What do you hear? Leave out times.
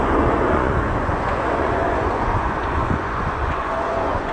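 Steady rush of wind on the microphone and road noise from riding an e-bike.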